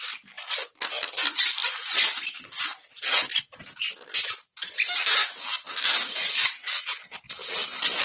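White 260 latex twisting balloon, inflated, rubbing and squeaking under the hands as it is twisted into segments. It goes in a quick series of short rubbing squeaks with brief pauses.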